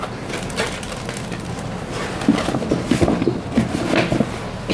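A cardboard shoe box and its contents being handled: tissue paper and a cloth dust bag rustling, with scattered light taps and knocks from the box, busier in the second half.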